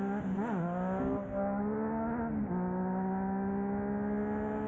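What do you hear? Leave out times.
Triumph Trident 660's three-cylinder engine through a Blackwidow 200mm aftermarket exhaust.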